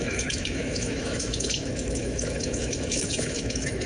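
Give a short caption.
Kitchen tap running into a sink, a steady rush of water with scattered small clicks and drips.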